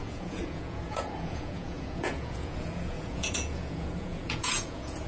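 A few light clicks and taps of steel kitchenware, a small bowl and spoon against a steel thali of flour, about a second apart, the last a short scrape-like clatter. A faint low hum runs underneath.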